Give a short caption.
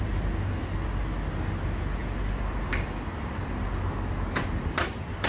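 Tools and parts clicking while a motorcycle headlight's mounting nuts are fitted.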